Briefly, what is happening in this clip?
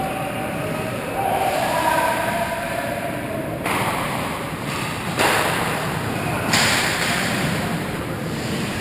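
Sounds of ice hockey play in an echoing rink.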